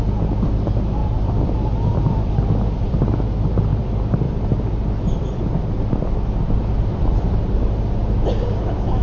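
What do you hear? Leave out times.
Outdoor arena ambience: a steady low hum under a murmur of distant voices.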